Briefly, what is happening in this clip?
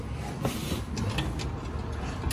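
Hydraulic trolley jack being pumped, with scattered clicks and knocks as it lifts a car's front hub and suspension arm.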